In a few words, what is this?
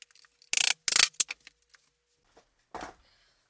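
jigsaw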